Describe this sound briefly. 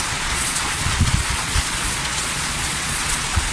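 Steady rain falling, an even hiss with occasional sharp ticks scattered through it.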